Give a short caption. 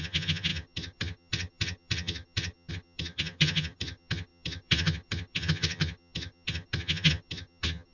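Steady typing on a computer keyboard.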